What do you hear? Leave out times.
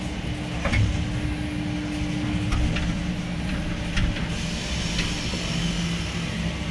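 Cable car running: a steady low rumble and hum.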